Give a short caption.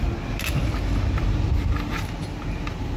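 Several sharp clicks and taps of plastic parts being handled as the wires are fed through the plastic base plate of an outdoor wall light and the lamp holder is fitted, over a low rumble.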